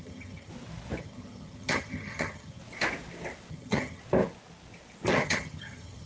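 Footfall thumps and knocks from the apartment upstairs, heard through the ceiling: about half a dozen irregular impacts over a few seconds, the loudest a quick pair toward the end.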